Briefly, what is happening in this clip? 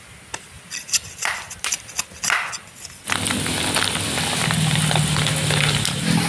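Irregular sharp strokes of a small knife cutting by hand.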